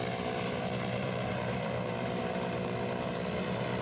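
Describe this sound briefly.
The Boeing B-29 Superfortress's four Wright R-3350 radial piston engines running on the ground with propellers turning: a loud, steady, many-toned drone.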